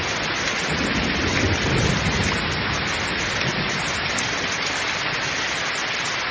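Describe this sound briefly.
Heavy, steady rain pouring down, with low rolling rumbles of thunder.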